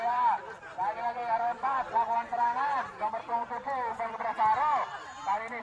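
Speech only: a raised voice talking almost without a break.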